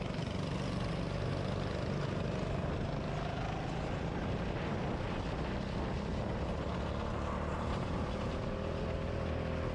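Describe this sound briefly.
Go-kart engine running hard under the driver, its pitch rising and falling through the laps.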